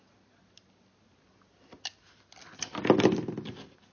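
Craft knife scoring a thin card strip on a cutting mat: a faint tick and a click, then about a second of scratchy scraping near the end.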